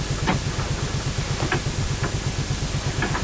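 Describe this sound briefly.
A few faint, scattered knocks and clicks, like small objects being handled, over a steady low hum.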